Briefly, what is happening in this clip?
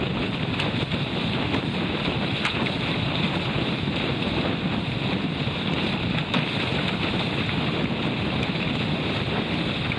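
Wind buffeting the microphone over the steady rush and splash of water along the hull of a 16-foot beach catamaran sailing fast, with a few sharp ticks.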